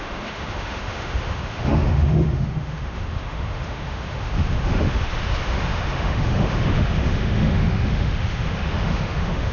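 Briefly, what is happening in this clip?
Thunderstorm at night: thunder rumbling over steady rain.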